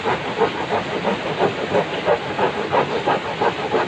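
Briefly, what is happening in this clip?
Hand saw cutting through a wooden board in quick, even back-and-forth strokes.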